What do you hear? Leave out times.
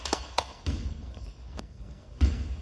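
Basketball dribbled on a hardwood gym floor.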